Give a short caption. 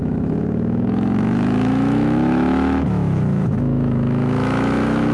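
Harley-Davidson Road Glide's Milwaukee-Eight V-twin running through a D&D Billet Cat exhaust, with a prototype Andrews cam.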